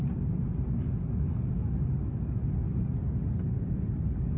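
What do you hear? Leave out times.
Steady low rumble of an Airbus A330-300's engines and airflow, heard inside the passenger cabin during the descent to land.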